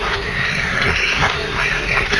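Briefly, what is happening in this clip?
Young wild boar wading and rooting in a shallow muddy pool: irregular splashing and sloshing of water, over a steady hum.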